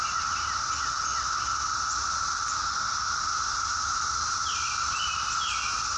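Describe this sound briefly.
A chorus of periodical cicadas singing: a steady, unbroken drone held at one pitch, with no rise or fall in level.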